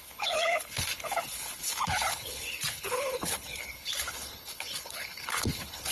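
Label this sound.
puppy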